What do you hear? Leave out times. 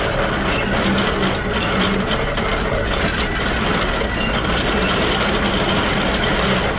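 Shay geared steam locomotive SL-31 running, heard up close at its truck: the bevel gears, drive shaft and wheels on the rails make a steady, dense mechanical clatter.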